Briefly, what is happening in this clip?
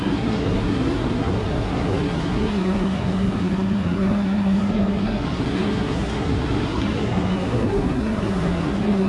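Jet ski engine running steadily at high speed, a constant drone holding nearly one pitch, over the rush of water along the hull.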